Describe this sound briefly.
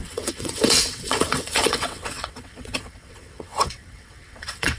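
Handling noises from prying open the sealed plastic diaphragm-switch housing of a macerator pump: scattered quiet clicks and rustles.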